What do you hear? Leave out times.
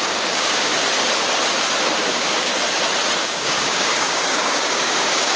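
Fast-flowing muddy floodwater rushing down a town street in a steady, loud rush of water.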